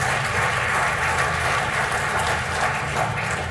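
Audience applauding: a dense patter of many hands clapping that dies away near the end.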